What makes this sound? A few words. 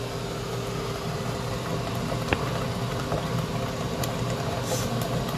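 simmering sauce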